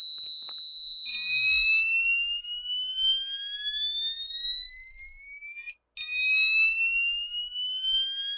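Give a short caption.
System Sensor CHSWL chime strobe sounding its Whoop tone. A short steady high beep gives way to slow upward-sweeping whoops.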